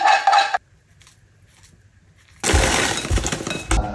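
A metal spoon knocking and scraping against a saucepan in a few quick ringing clinks as porridge is scooped out into a bowl. After a pause, frozen blueberries rattle out of a plastic bag onto the porridge in the bowl.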